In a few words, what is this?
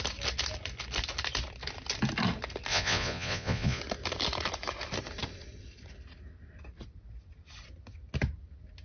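booster pack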